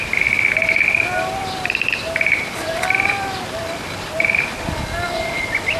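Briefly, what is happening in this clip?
A house cat meowing in short, repeated 'nyau nyau' calls, inviting a neighbour cat to come and play.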